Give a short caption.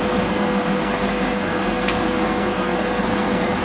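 Steady whir of a fan, with a constant mid-pitched hum that does not change.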